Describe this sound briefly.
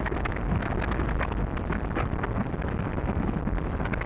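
Steady rush of a moving car on a paved road, with wind buffeting the microphone in constant crackles.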